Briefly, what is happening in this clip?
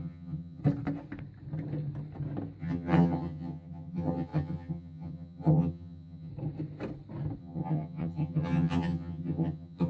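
Plastic parts of a concealed toilet cistern's fill valve knocking, clicking and scraping as the valve is fitted back in and its threaded body is screwed up by hand. The clicks come irregularly all through.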